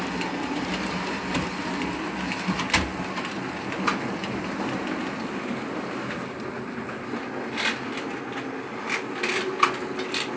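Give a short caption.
HO scale model train running on PIKO track: a steady rumble of motor and wheels.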